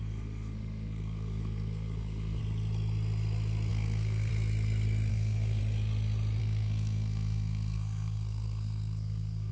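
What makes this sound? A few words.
engine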